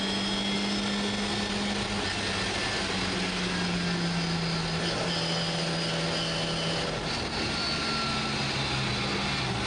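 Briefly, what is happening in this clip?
MGA's four-cylinder engine at racing speed, heard from inside its cockpit.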